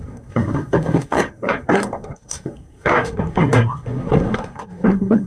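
Irregular clicks and knocks of plastic and metal parts being handled, as a side-handle clamp and bracket are fitted to an electric demolition hammer and the hammer is set down on a wooden workbench; the hammer itself is not running.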